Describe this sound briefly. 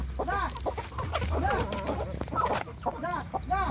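A flock of hens and roosters clucking as they feed, with many short pecks and scratches at the dry ground.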